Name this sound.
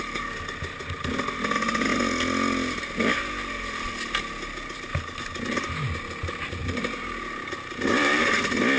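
motorcycle engine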